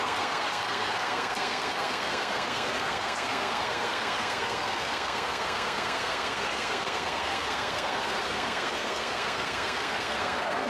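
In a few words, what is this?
rain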